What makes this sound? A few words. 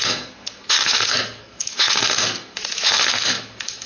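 airsoft gun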